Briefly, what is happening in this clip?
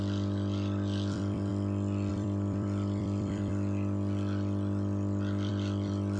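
Hot air rework gun blowing on a phone circuit board.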